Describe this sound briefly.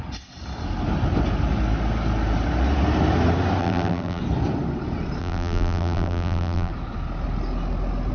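Tata tipper truck's diesel engine working hard as the truck drives over a rough dirt track, its pitch rising several times as it is revved up. A few short sharp sounds stand out above the engine.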